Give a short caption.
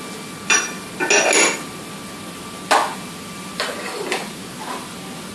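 Porcelain teacups, lids and small lacquered containers clinking and knocking as they are handled and set down on a wooden table: about eight separate clinks, some ringing briefly.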